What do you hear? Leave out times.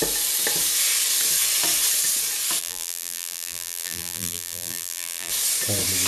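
Duck meat, shallots and garlic sizzling in hot oil in a metal pan while a spatula stirs them, knocking and scraping against the pan in frequent clicks. This is the sauté stage before water is added.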